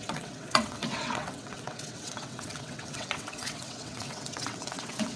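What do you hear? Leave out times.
Golgappa (pani puri) shells deep-frying in hot oil: a steady sizzle full of small crackles. A slotted metal spoon stirs and turns them.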